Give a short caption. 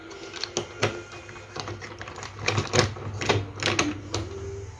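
Wooden toy trucks and snap-on plastic containers being handled, clicking and knocking irregularly on a metal tabletop.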